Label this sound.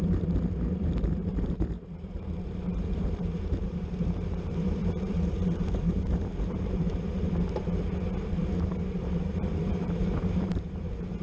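wind noise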